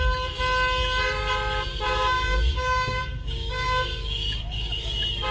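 Car horns honking in the celebratory fashion of a drive-by birthday parade: several horns overlap in short and longer toots that start and stop every second or so, over a low rumble that eases off about two and a half seconds in.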